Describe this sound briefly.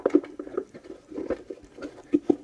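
A cat grooming close to the microphone.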